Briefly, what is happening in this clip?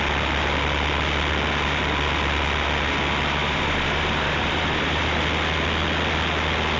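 Loud, steady rush of wind and propeller noise with a low drone from an RC Super Cub LP's electric motor in flight, picked up by a camera mounted on the plane, so the sound is overloaded and distorted.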